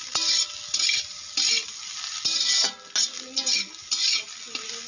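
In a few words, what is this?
stirring pan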